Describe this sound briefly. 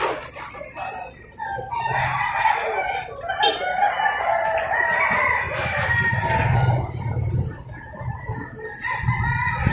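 Roosters crowing, several long crows one after another.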